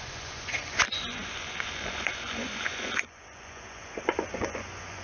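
A few sharp clicks and knocks, the loudest about two and a half seconds in, followed by scattered light taps.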